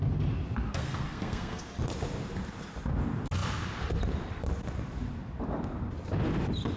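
Stunt scooter wheels rolling on skatepark ramps, with repeated sharp clacks and heavier thuds of the scooter and rider hitting the surface, including a crash to the ground.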